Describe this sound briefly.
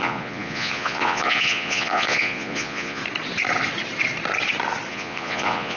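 A long pickleball rally: paddles striking the hard plastic ball in a quick, irregular run of pops, with players' footwork on the court between hits.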